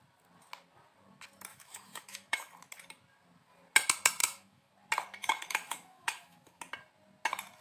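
Ground spice mix being tipped and scraped out of a mixer-grinder jar into a steel bowl with a plastic spoon: irregular clinks, knocks and scrapes of spoon and jar against the metal, with a quick loud run of knocks about three and a half seconds in.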